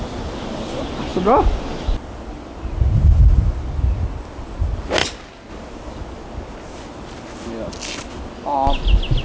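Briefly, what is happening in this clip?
A golf club striking a ball off the tee.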